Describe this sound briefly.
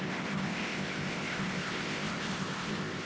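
Inside a moving car.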